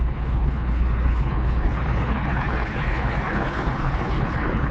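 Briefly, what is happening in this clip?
Road and wind noise inside a moving car.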